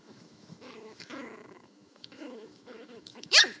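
Chihuahua puppy growling angrily in several short bouts, then giving one loud, high-pitched bark about three and a half seconds in.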